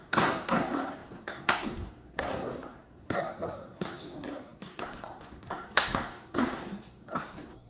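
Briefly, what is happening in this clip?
Table tennis rally.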